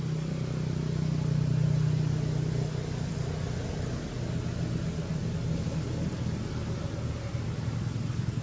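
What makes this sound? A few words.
vehicle engine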